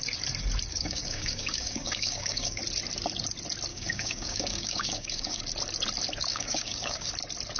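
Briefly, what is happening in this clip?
Steady trickling, splashing water with light drips.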